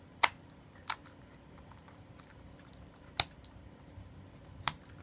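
Scattered sharp plastic clicks as an IDE ribbon-cable connector is worked onto its pin header on a first-generation Apple TV motherboard: five separate clicks, the loudest about half a second in.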